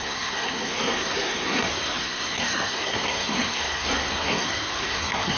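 Jawa two-stroke motorcycle engine idling: a steady low hum with scattered light ticks.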